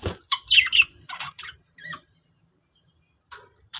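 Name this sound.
budgerigar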